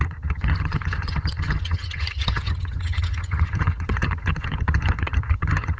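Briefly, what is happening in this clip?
Fire-sport attack run heard from a helmet camera.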